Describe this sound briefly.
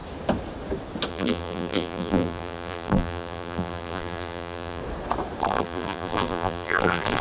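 Scattered clicks, knocks and rattles from the latches and hinged side window flaps of a pickup hardtop cabin being unlatched and pushed open from inside.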